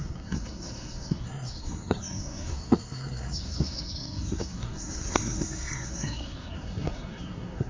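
Songbirds singing in quick trills of rapidly repeated high notes, several phrases in a row, over footsteps on a dirt forest path strewn with roots and stones. The steps come about once every 0.8 seconds, two sharp ones near the middle louder than the rest, with a low steady rumble underneath.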